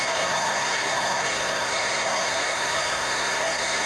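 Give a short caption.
Small Harbor Freight electric heat gun running steadily on a heat-shrink tube over a crimped spade connector: an even blowing hiss with a steady motor whine.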